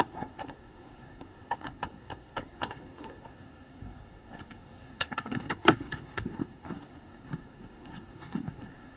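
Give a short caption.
Sharp, irregular clicks and taps in several bursts: a screwdriver turning self-tapping screws into the plastic cabin air filter cover, with plastic knocks as the cover is handled.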